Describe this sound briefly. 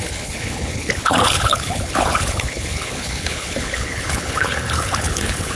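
Pond water lapping and trickling close to the microphone as domestic geese swim past.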